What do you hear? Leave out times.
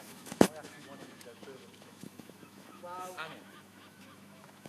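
A football struck hard in a penalty kick, a sharp thud followed almost at once by a loud crash of the ball into the goal.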